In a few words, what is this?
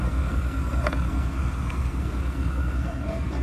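RC truck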